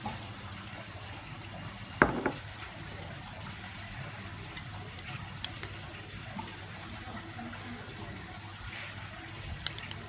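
Light knocks and clicks of kitchenware being handled over a faint steady hiss, the clearest knock about two seconds in.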